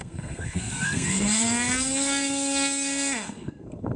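Electric motor and propeller of a large RC scale glider spinning up with a rising whine, holding a steady pitch for about a second, then cut off sharply so the pitch drops away. The model stays on its launch trolley, so this is a run-up on the ground.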